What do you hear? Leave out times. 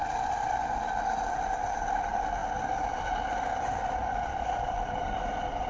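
Running sound heard aboard a Rinkai Line 70-000 series train: wheel and rail rumble under the whine of its unrenewed Mitsubishi GTO-VVVF inverter.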